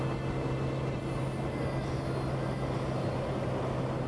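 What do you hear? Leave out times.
Suzuki GN125H's air-cooled single-cylinder four-stroke engine running at a steady pitch while cruising at about 80 km/h and still pulling, with wind noise on the microphone.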